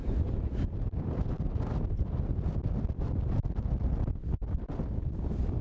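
Strong gusty wind buffeting the camera's microphone: a loud, low, unsteady rush that rises and falls with the gusts, dipping briefly about four and a half seconds in.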